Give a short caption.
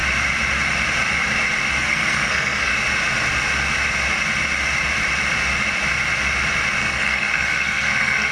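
Turbine engine of a CARF Viper model jet running steadily in flight, heard from a camera on the fuselage belly near the exhaust: a steady high whine over a heavy low rumble.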